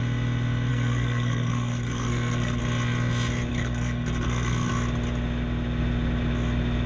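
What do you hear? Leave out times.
1000-watt microwave oven running with light bulbs inside: a steady electrical hum with fan noise.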